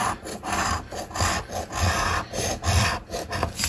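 A metal coin scraping the coating off a paper scratch-off lottery ticket in quick repeated strokes.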